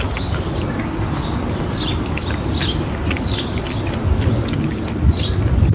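Small birds chirping repeatedly in quick short falling notes, with a couple of low dull thumps near the end.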